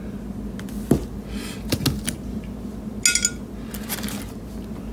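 Small objects handled on a tabletop among glassware: a few light knocks, then a sharp clink with a short ring just after three seconds in, followed by soft plastic-bag rustling.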